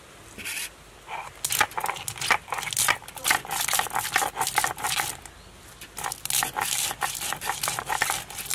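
Dried castor seeds cracking and crunching as a roller is worked back and forth over them on a grinding slab, breaking the hard shells to free the white kernels. A quick run of sharp cracks starts about two seconds in, pauses briefly near the middle, then picks up again.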